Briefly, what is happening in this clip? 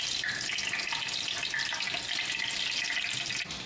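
Oil sizzling in a frying pan as rolls of minced pork wrapped in wild betel leaves fry. The sizzle is loud.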